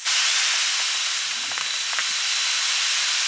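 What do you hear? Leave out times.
Electric welding arc hissing and crackling as a steel support tube is welded between the steering rack mounts.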